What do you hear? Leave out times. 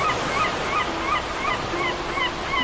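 A gull giving its long call.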